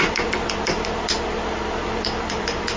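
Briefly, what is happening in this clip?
Paintbrush being tapped to spatter thinned paint from a rake brush.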